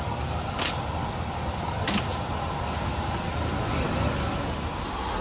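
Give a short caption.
Steady road traffic rumble from a busy street, with short sharp clicks and clinks scattered throughout.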